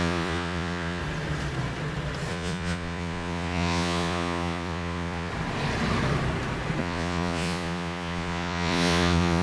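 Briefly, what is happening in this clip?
Motor vehicle engine heard from inside the cabin while driving.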